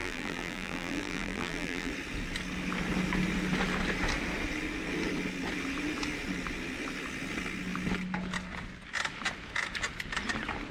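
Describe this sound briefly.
Mountain bike riding down a dirt trail: steady tyre noise with clicks and rattles from the bike over rough ground, and wind rushing on the camera's microphone.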